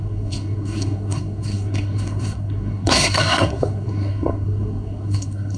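Metal spoon scooping and scraping moist, yogurt-dressed chickpea and potato chaat out of a metal pan, with soft wet squishes and scattered clicks over a steady low hum. A louder cluster of scrapes comes about three seconds in.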